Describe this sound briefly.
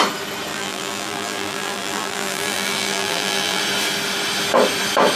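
Quick, evenly spaced taps of a hand tool on ceramic wall tile, as in trimming or setting a tile by hand. There are two runs.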